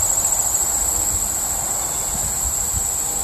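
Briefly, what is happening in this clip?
Steady chorus of insects, a continuous high-pitched trill.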